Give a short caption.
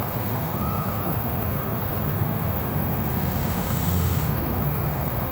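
Steady low engine rumble of a vehicle running nearby.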